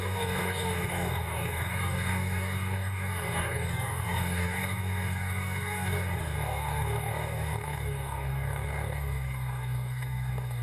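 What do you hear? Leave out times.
Engine of an off-road vehicle being driven over sand.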